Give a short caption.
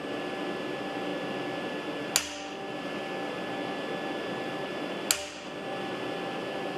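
Single hammer blows on a steel punch, denting suction-cup dimples into a tentacle-shaped steel bar clamped in a vise.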